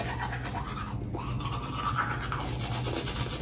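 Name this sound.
toothbrush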